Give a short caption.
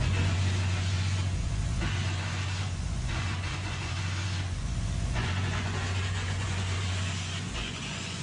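Hitachi EX3600 mining excavator's 16-cylinder diesel engine running at a steady speed: a deep, even hum with a hiss of rushing air over it.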